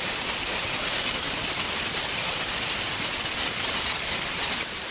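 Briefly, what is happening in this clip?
Angle grinder with a flap disc running and sanding rust off a steel hoe blade: a steady, loud grinding hiss.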